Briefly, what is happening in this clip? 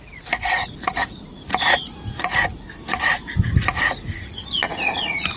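Birds calling and chirping throughout.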